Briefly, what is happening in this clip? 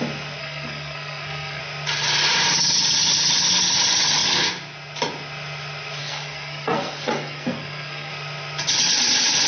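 Wood lathe turning a large wooden bowl, a hand-held turning tool cutting shavings off the spinning wood.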